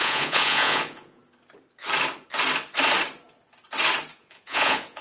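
Cordless impact driver run in about nine short bursts, each a few tenths of a second, with brief pauses between, as it loosens engine mount bolts.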